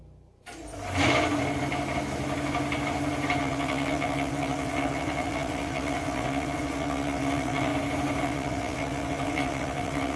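Electric motor switched on to belt-drive a twin-cylinder air compressor pump: a sudden start about half a second in, then a steady hum with a fine rattle, cut off near the end. The motor is struggling to turn the pump over, which the owner puts down to too little belt tension or to the generator not making enough power.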